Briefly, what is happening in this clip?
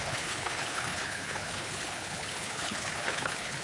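Water pouring steadily into a woven bamboo basket full of small tengra catfish, with scattered splashes and light knocks as a plastic colander scoops fish out of the water.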